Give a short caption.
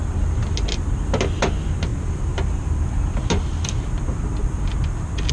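Small sharp metal clicks and taps at irregular intervals as the internal parts of a Sargent mortise lock body are handled and fitted back into the case, over a steady low rumble.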